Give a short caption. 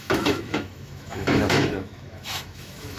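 Metal parts of a Toyota Soluna automatic transmission knocking and scraping as they are pulled apart by hand: the clutch drum and shaft and the transmission case. There are scattered clunks.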